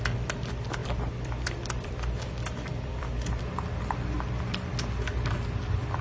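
A litter of puppies nursing from their mother: irregular small clicks and smacks, a few a second, over a low steady hum.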